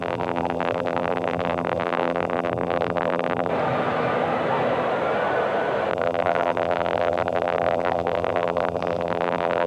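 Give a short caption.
Ballpark crowd noise.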